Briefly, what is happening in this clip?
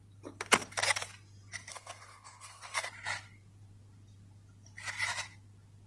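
Plastic blister pack of a Zippo lighter being handled: brief crinkling and rustling of the clear plastic and card in several short bouts.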